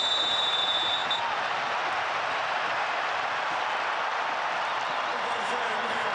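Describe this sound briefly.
Stadium crowd noise, a steady din of many voices. Whistle blasts cut through it.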